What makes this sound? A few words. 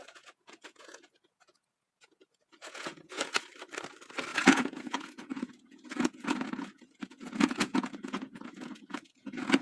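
plastic bottle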